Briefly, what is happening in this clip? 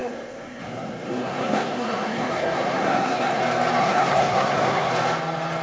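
Electric motors of a homemade painting robot arm whirring steadily as it moves a paint roller against a wall.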